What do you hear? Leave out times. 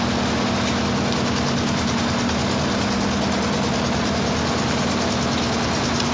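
Concrete lift mixer machine running steadily, its engine giving an even, unchanging hum.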